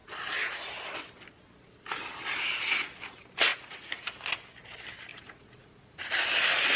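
Freshly sharpened kitchen knife slicing through thin telephone book paper in three swishing strokes of about a second each, the last the loudest, with a short click about three and a half seconds in. The paper parts cleanly, the way a keen edge is supposed to cut.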